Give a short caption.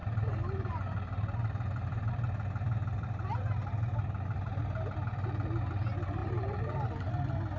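A John Deere tractor's diesel engine idling steadily, with a crowd of people talking in the background.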